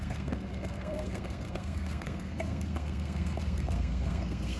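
Dogs and puppies crunching and chewing dry kibble off a concrete floor: irregular crisp clicks and crunches over a steady low hum.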